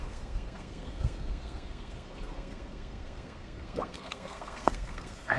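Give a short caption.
A hooked pike splashing at the surface as it is played in close on a bent rod.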